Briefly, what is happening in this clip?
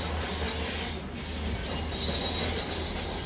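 Heavy earthmoving machinery running, with a deep engine rumble and an intermittent high-pitched metallic squeal.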